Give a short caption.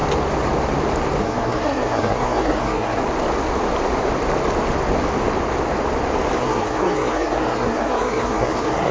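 A shallow river rushing over stones and riffles: a steady, even rush of flowing water.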